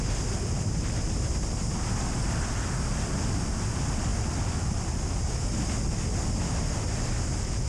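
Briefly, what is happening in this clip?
Loud, steady rush of airflow buffeting the microphone of a camera mounted on a Duo Discus glider's wing in flight.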